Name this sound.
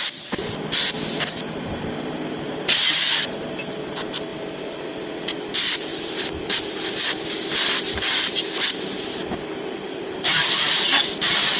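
plasma cutter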